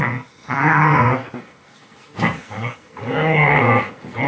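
Two dogs growling as they play-fight, in a run of about six rough growls, the longest and loudest about half a second in and about three seconds in.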